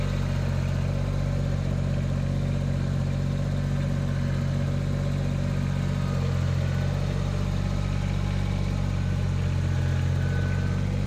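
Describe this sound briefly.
Kubota BX25 compact tractor's three-cylinder diesel engine running steadily while the front loader works.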